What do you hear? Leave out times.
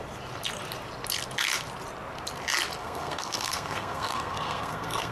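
Chewing and crunching while eating raw green vegetables and sticky rice with spicy raw beef salad, with irregular sharp crunches and mouth clicks, a few much louder than the rest.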